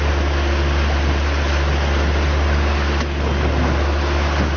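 Small fishing boat under way: the engine's steady low drone under a constant rush of water from the hull and wake. A single sharp click about three seconds in.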